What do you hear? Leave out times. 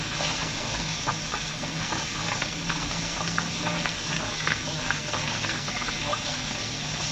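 Saucepan of water at a rolling boil on a gas stove with bakso aci cooking in it: a faint, steady bubbling with many small pops.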